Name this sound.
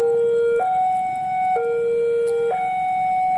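level crossing alarm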